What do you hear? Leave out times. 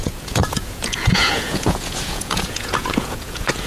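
Hatchet splitting a wooden board into kindling on a chopping block: an irregular series of sharp wooden knocks and cracks as the blade strikes and the wood splits apart.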